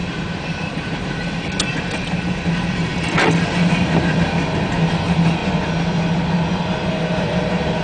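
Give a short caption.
Empty covered hopper cars of a freight train rolling past, a steady rumble of wheels on rail.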